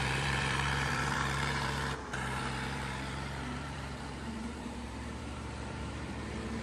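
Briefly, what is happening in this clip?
Farm tractor diesel engines running hard under load, pulling against each other in a tractor tug-of-war.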